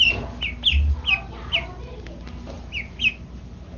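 Duckling peeping: short, high, downward-sliding peeps, several in quick succession over the first two seconds, then two more about three seconds in.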